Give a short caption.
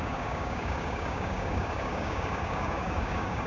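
Mack MP8 inline-six diesel of a 2017 Mack CXU613 day cab idling steadily.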